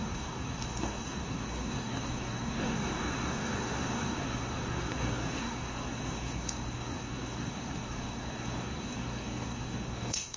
Chi-Feng silver god headdress 啟豐銀帽 - Welding and cutting the iron sheet
The traditional artisan making the silver god headdress. 工藝家製作銀帽過程